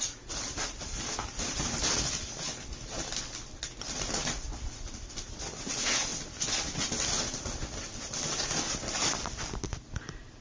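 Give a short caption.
Kittens scrambling in and over a nylon play tunnel: the fabric rustles and crinkles in irregular bursts throughout, with a few thumps.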